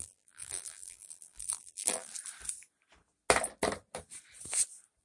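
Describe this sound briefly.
Irregular rustling, scraping and soft knocks of handling noise: a phone being moved about and rubbed close to its microphone.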